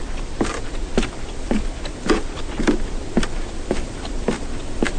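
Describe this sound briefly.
Footsteps on a wooden plank boardwalk.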